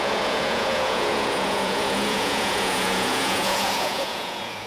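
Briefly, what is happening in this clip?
John Deere Pro Stock pulling tractor's turbocharged diesel engine at full throttle pulling the sled.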